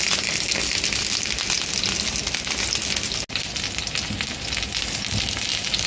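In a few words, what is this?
frying food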